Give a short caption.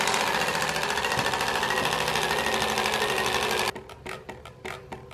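Plastic clicker flicking against the knobbed tyre of a spinning 26-inch bicycle-wheel prize wheel.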